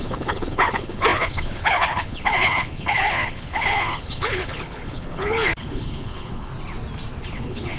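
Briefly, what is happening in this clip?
Marsh ambience: a steady high insect drone.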